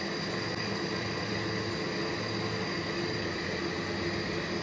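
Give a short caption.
Metal lathe running steadily as it turns a rifle barrel for chamber reaming, with cutting oil pouring over the work: a steady machine whine over a low hum that swells and fades.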